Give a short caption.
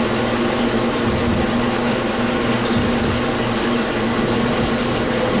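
Milling machine running with a steady hum.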